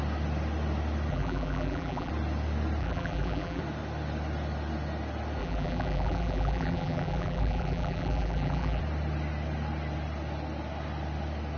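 Steady low mechanical hum from a standing LHB express train, from the diesel generator sets in its end-on-generation power car at the rear, cutting off abruptly near the end.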